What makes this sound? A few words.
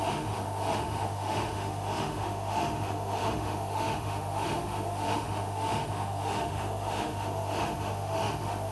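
drain pump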